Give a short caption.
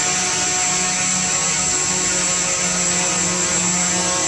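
Multirotor hexacopter's six motors and propellers humming steadily in hover, a dense buzz of several pitches that drift gently up and down as the motors adjust thrust, with a thin high whine over it.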